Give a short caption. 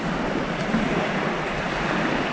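Small Baltic Sea waves washing steadily onto a pebbly shore.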